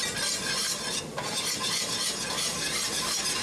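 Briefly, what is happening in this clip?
Wire whisk beating quickly against a stainless steel skillet in quick scraping strokes, working beef broth into a sizzling flour-and-drippings roux for gravy.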